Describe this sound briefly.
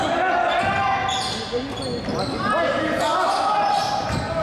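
A basketball being dribbled and bouncing on a hardwood gym floor during play, with players' and spectators' voices, all echoing in a large gym.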